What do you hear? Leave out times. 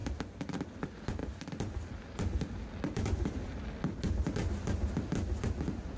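Temple festival fireworks (vedikettu).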